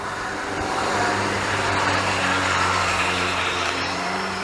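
A passing lorry on the motorway: a steady low diesel engine drone with tyre and road noise that swells about a second in and fades away near the end.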